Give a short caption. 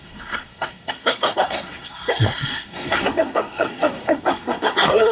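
Chickens clucking in quick runs of short calls.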